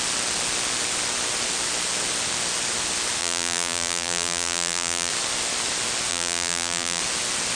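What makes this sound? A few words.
recording hiss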